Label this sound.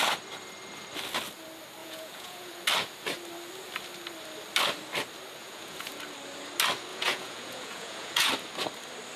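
knocking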